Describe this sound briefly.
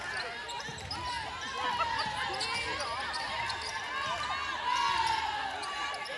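Indoor basketball game: a ball bouncing on the hardwood court and sneakers squeaking again and again as the players move, with voices calling out in the gym.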